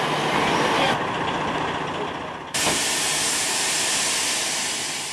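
Steady rushing, hissing outdoor noise with no clear source. It changes abruptly twice, about a second in and near the middle, then fades out at the very end.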